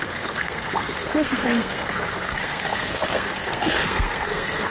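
Spring water trickling steadily at a holy well, with a couple of brief rustles about two and a half and three and a half seconds in.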